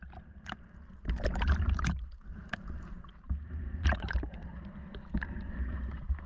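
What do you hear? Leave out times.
Underwater sound of a snorkeler's camera beneath the surface over a coral reef: a muffled low rumble of moving water with frequent sharp clicks and crackles, and a few short low hums now and then.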